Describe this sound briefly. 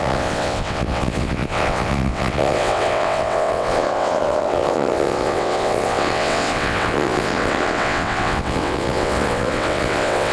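Drift cars' engines revving hard, the pitch rising and falling over and over as the cars slide through the corners.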